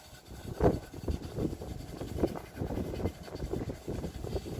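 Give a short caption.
Boat and trailer being towed up the launch ramp.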